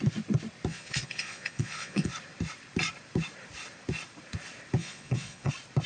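Soft, irregular taps and clicks, a few each second, of an ink-loaded blending tool being dabbed onto glycerin-soaked cardstock on a glass craft mat.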